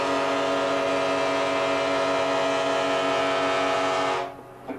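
Ship's horn sounding one long, steady blast that cuts off suddenly about four seconds in.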